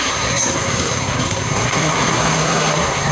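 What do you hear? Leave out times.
An engine running steadily.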